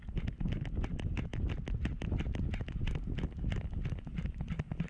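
Rapid rattling knocks and thumps, several a second, over a low rumble: a GoPro Hero 5 on a loosely fitted dog harness, jostled with each stride as a wire-haired fox terrier runs.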